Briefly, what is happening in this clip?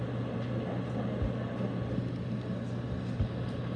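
Steady low mechanical hum of room noise.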